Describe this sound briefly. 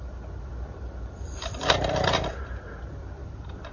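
Plastic DVD cases being handled.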